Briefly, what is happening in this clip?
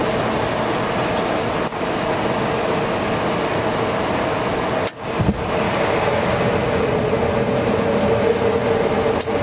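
Steady flight-deck noise of an Embraer E175 airliner on approach: an even rush of airflow with a steady engine and air-conditioning hum.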